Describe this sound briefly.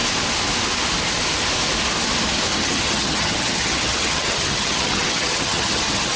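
Steady, even rushing hiss of outdoor night ambience.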